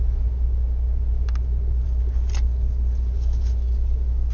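Steady low hum or rumble throughout, with a few faint clicks and taps from hands handling the laptop's screen panel.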